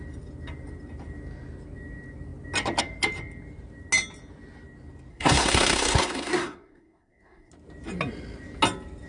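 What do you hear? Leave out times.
Metal clicks and clinks of a combination wrench working the nut on a motorhome's rear shock absorber mount, over the steady hum of a road grader's diesel engine running behind.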